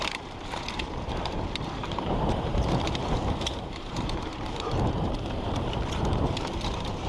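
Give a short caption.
Mountain bike rolling down a dirt singletrack: tyres crunching over dirt and stones, with the frame and chain knocking and rattling over bumps, and wind buffeting the camera microphone.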